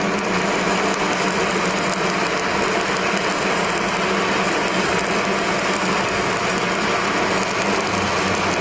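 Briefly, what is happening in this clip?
Stick-welding arc on steel, crackling and sizzling steadily without a break as the bead is run along the joint.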